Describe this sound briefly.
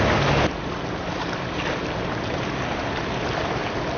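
Powerboat engines running as boats cross a rough inlet, over the wash of breaking waves and wind on the microphone.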